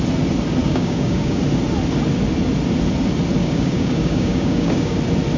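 Steady cabin noise of an Airbus A320-232 in flight, heard inside the cabin at a window seat behind the wing: an even low rumble of airflow and its IAE V2500 engines.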